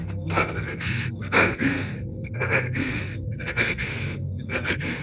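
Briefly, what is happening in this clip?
A person panting.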